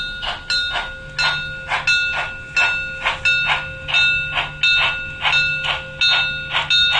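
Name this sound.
model train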